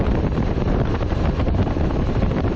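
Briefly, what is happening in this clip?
Steady wind noise buffeting the microphone on a 2018 Honda CTX700N motorcycle under way, with a low rumble underneath.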